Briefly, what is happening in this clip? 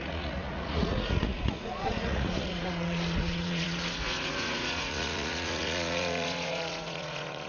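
Radio-controlled model airplane engine buzzing in flight.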